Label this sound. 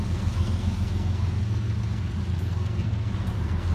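freight train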